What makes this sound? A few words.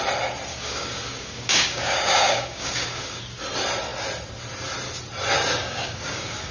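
breathing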